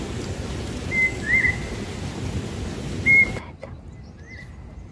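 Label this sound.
bird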